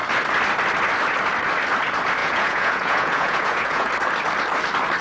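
Audience applauding: a roomful of people clapping steadily, starting at once and holding even throughout.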